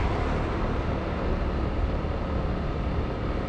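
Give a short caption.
Road traffic noise heard from a scooter riding through town: a steady rumble of engine and road noise.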